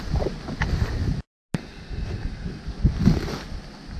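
Rustling through bracken and dry brush as someone walks through the cover, with wind rumbling on the microphone. The sound cuts out completely for a moment about one and a half seconds in.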